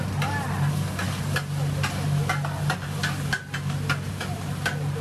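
Stir-frying in a wok: a metal spatula strikes and scrapes the wok at an irregular pace, about one or two clangs a second, over a steady sizzle of frying food and a low, steady hum.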